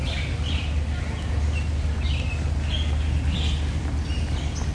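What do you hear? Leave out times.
Birds chirping and calling in short, scattered notes throughout, over a steady low rumble.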